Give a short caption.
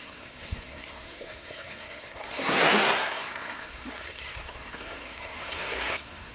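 Small sea waves washing in and out over wet pebbles and seaweed at the shoreline, three washes.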